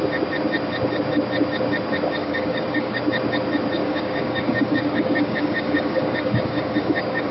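A steady low hum with a fast, even, faint ticking of about five ticks a second running over it.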